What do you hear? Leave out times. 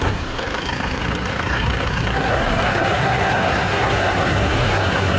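4x4 pickup's engine running as the truck is pulled up a steep rutted dirt slope on its winch cable.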